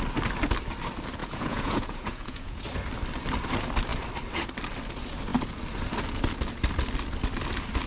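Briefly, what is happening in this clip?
Mountain bike descending a dirt and loose-gravel trail at speed: continuous tyre noise over stones with the bike rattling and chattering over the rough surface, and wind rumbling on the microphone.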